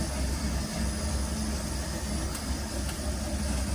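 A generator demonstration rig running under load with a blower heater switched on: a steady mechanical drone with a strong low hum.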